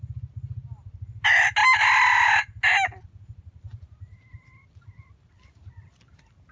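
Red junglefowl decoy rooster crowing once about a second in. The crow lasts a little over a second and is clipped off by a short final note after a brief break.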